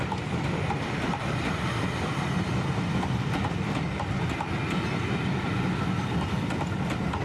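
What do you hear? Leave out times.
A rake of passenger coaches rolling past close by, their steel wheels clattering over the rail joints over a steady rumble.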